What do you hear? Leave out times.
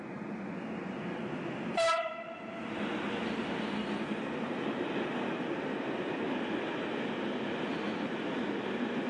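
Freight train passing at speed, its rumble building as the locomotive approaches.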